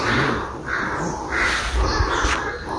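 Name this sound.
crow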